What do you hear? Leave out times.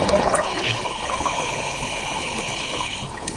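Scuba diver breathing underwater through a regulator.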